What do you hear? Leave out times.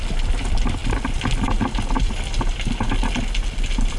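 Underwater ambience picked up by a submerged camera.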